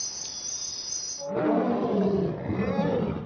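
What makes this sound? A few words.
lion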